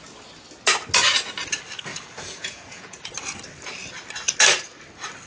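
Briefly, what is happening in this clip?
Cutlery clinking and scraping against dishes and a pan, in scattered sharp knocks, some with a short metallic ring.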